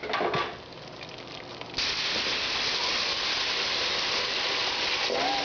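A few short knocks, then about two seconds in a sudden, loud, steady sizzle as stock is poured into the pot of hot browned roux.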